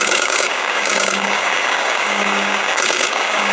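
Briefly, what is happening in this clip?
Steady outdoor background hiss with faint high steady tones.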